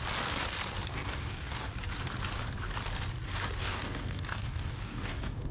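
Plastic trash bags rustling and crinkling as gloved hands pull them out and handle them, coming in repeated swells over a steady low rumble.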